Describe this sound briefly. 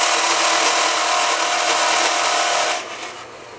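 Vertical metal-cutting bandsaw running and cutting through sheet steel, the blade rasping through the metal.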